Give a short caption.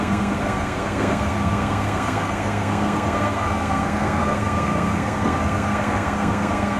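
Keihan 2600 series 0-subseries electric train running.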